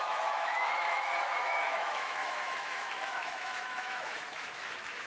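Audience applauding, dying down slowly toward the end.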